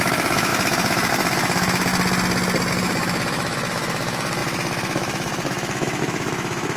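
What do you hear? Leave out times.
1960 Gravely L walk-behind tractor's single-cylinder engine running steadily, with a rapid, even firing beat.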